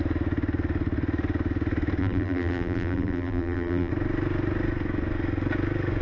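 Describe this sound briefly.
Kawasaki KLR650's single-cylinder four-stroke engine running steadily as the bike is ridden at trail pace.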